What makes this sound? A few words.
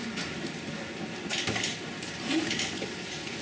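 marker on whiteboard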